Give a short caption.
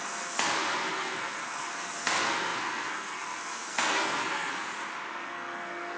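Closed-die forging hammer striking a glowing hot workpiece.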